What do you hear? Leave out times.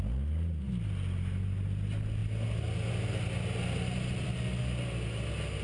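Off-road 4x4 truck engine revving up and down while crawling along a muddy, rutted trail.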